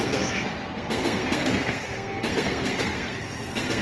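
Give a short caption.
Electric train running on rails at a station: a steady rumble of wheels on track with repeated clacks over the rail joints.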